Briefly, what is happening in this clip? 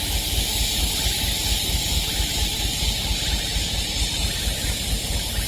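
Mitsubishi Canter dump truck's diesel engine running at low revs with a rapid low throb as the truck crawls forward through deep mud ruts. A steady high hiss lies over it.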